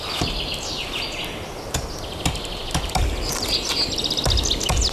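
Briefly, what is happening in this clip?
Wood being chopped: a few sharp strikes.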